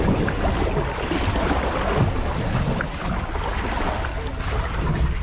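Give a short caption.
Wind buffeting the microphone over choppy sea water splashing against a boat's hull, with a steady low rumble.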